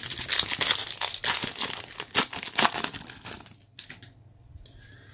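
A 2024 Topps Series 1 baseball card pack wrapper being torn open and crinkled in the hands: a dense, papery rustle that lasts about four seconds and stops abruptly.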